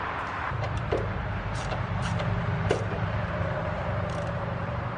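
Socket wrench tightening a bolt through a plastic solenoid mount: scattered sharp ratchet clicks. Under them is a steady low mechanical hum that starts about a second in.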